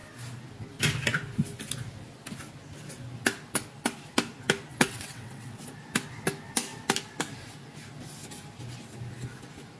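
Hard plastic toy pieces clicking and tapping as they are handled: a run of sharp, irregular clicks, a few a second, that stops about three-quarters of the way through.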